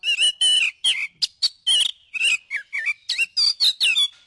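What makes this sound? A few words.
magpie-robin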